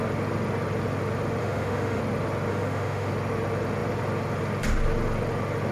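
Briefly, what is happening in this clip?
A steady low hum.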